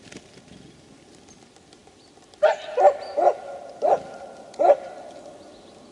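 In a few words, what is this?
animal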